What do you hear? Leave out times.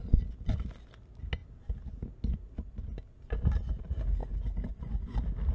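Hands crumbling and crushing reformed gym chalk, a dried slab of plain gym chalk re-set in a plastic container, over a bed of loose chalk powder. Irregular crunching, scraping and crackling, with scattered sharp snaps as hard pieces break and softer powdery rustles between them.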